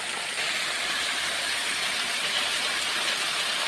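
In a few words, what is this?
water pipe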